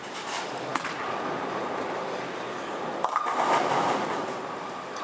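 Bowling ball rolling down a wooden lane and crashing into the pins about three seconds in, with the rolling and pin noise of other lanes in a busy bowling centre behind it.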